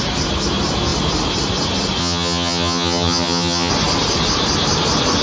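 Loud summer chorus of cicadas, a dense high buzz pulsing rapidly and evenly, over a low outdoor rumble; it starts abruptly.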